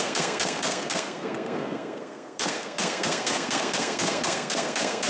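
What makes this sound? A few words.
rifle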